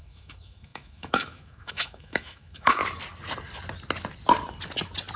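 Pickleball paddles hitting the hollow plastic ball in a rally: a string of sharp pocks at irregular gaps of half a second to a second and a half, the loudest about two and a half seconds in and again near the end.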